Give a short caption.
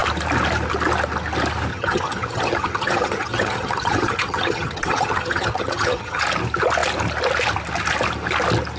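A hand stirring liquid fertilizer in a plastic bucket, the water sloshing and splashing in irregular strokes.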